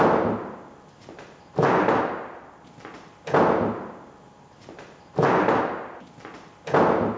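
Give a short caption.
A person repeatedly jumping and sliding onto the 2009 Ford Focus's hood.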